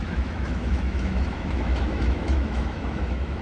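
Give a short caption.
Goods wagons of a steam-hauled freight train rolling past close by: a steady heavy rumble with wheels clicking over rail joints.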